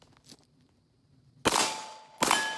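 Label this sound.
pistol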